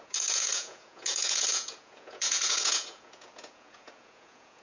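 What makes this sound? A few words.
clock mechanism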